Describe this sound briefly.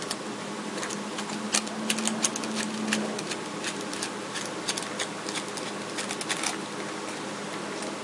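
Soft, irregular clicks and taps of small metal parts as a screwdriver and fingers work a nut and bolt loose on a metal construction toy.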